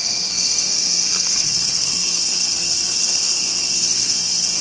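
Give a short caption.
Steady, high-pitched buzzing of a cicada chorus.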